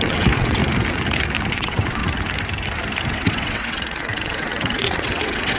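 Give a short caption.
A bicycle being ridden: rattles and clicks from the bike and tyres over an uneven surface, with a low wind rumble on the microphone.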